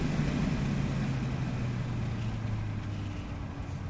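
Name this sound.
car engine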